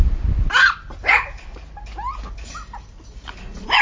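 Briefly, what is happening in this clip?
A pack of small Yorkshire terriers yapping in short, sharp, high barks.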